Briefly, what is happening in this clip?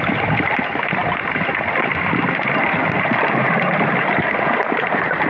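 Underwater ambience through the camera: a steady rushing hiss of water peppered with many faint clicks and crackles.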